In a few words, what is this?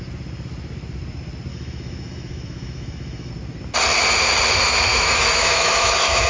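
pressure washer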